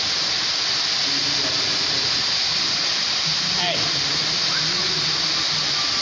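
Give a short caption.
Several CO2 fire extinguishers discharging at once, a loud, steady hiss of escaping carbon dioxide as the cylinders are emptied.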